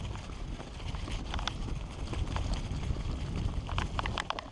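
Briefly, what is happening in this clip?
Helmet-camera sound of a fully rigid Redline Monocog singlespeed mountain bike riding fast down a dirt forest trail: steady wind rumble on the microphone and tyre noise, with frequent clattering knocks and rattles from the unsuspended bike over the rough ground.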